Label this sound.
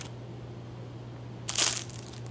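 plastic packaging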